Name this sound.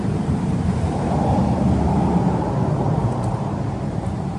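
vehicle engine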